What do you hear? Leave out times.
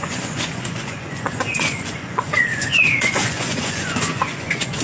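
Chickens moving over dry leaf litter: scattered faint crackles and rustles.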